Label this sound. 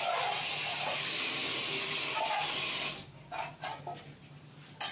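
running water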